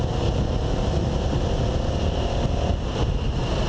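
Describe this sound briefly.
Go-kart engine running at racing speed, heard from on board, loud and steady under a dense rushing noise.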